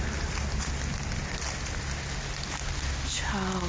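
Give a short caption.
Rain dripping through the rainforest canopy, with scattered sharp drops ticking on leaves and a low rumble from a hand-held phone microphone.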